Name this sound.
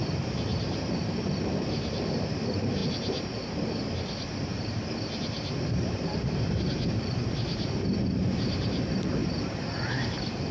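insects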